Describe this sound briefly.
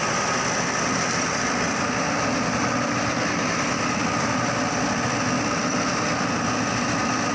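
A Crown MCH PJ-2000 Star combine harvester running steadily as it cuts and threshes corn stalks.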